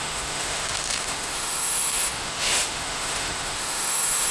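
Summer outdoor ambience: insects trilling at a high pitch in stretches of about a second, over a faint steady hiss. There are two brief clicks about a second in and near three seconds in.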